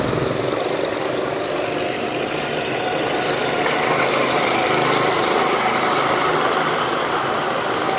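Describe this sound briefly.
Go-kart engines running on the track, the engine note swelling and fading several times as karts come past and pull away.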